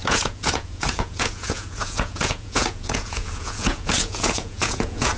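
A deck of cards being shuffled by hand: quick, irregular snaps and slaps of the cards, several a second.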